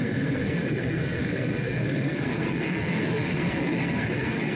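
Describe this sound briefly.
Steady low engine rumble, like a diesel idling.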